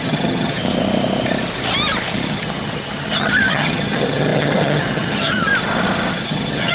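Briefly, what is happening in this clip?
Mother cat in labour purring faintly, with short high-pitched squeaky mews at intervals.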